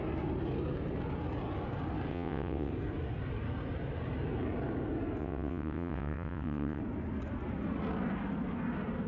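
Airplane engine noise: a loud, steady rush of sound with no clear tone.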